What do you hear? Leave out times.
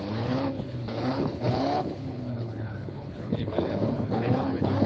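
Several demolition-derby cars' engines revving and running together across the arena, their pitch rising and falling again and again, with scattered sharp bangs of cars hitting each other.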